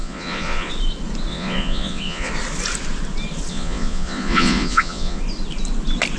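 Songbirds chirping faintly and irregularly over quiet outdoor background noise, with a few faint sharp ticks.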